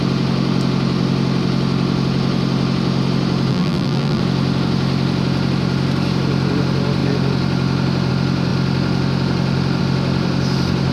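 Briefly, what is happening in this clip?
Diesel engine running steadily at idle, a constant low hum that does not change speed.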